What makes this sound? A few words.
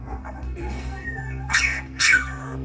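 puppy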